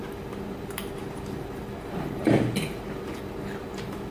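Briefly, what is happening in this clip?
Light clicks and clinks of a fork against a ceramic salad bowl.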